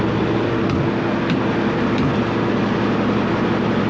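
Cummins L10 inline-six diesel idling steadily in neutral while it warms up, running on the fuel shutoff solenoid's manual override thumb screw, with a few light clicks over it.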